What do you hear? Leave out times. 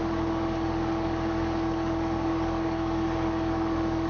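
MAZ truck's diesel engine running.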